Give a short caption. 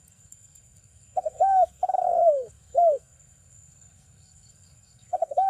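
Spotted dove (tekukur) cooing.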